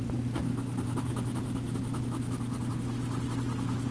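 Black coloring pencil scratching on drawing paper in quick short shading strokes, over a steady low hum.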